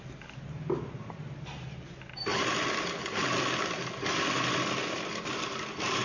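Sewing machine stitching round a neckline seam through the top fabric and lining. It starts about two seconds in, after a quieter stretch with a few faint clicks, and runs steadily with two brief pauses.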